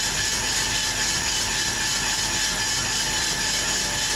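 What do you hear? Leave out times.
Aillio Bullet R1 V2 coffee roaster running mid-roast: beans tumbling in its rotating drum over the steady hum of the fan, with an even, regular pulse.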